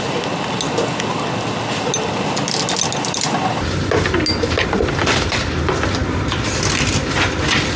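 Chopsticks and a ladle clinking against the hot pot and a small bowl while stirring broth and lifting noodles: faint, scattered light clicks, the loudest about three and a half seconds in with a short ring.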